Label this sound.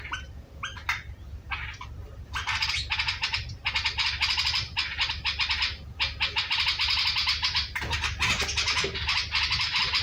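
bird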